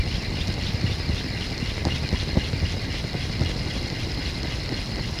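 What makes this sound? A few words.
fishing reel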